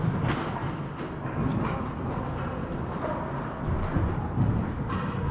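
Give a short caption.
Hockey game in play: a steady rink din broken by scattered sharp knocks and bangs from sticks, puck and boards, about nine of them at uneven intervals.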